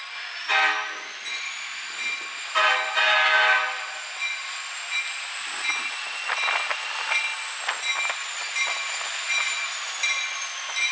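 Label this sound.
train horn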